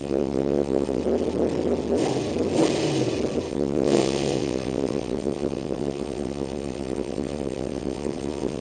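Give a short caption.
Carbureted engine of an 89 Chevy S-10 drag truck idling, heard from inside its cab.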